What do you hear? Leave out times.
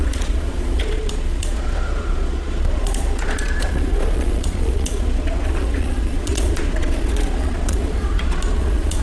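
Computer keyboard keystrokes and mouse clicks, scattered and irregular, over a steady low hum.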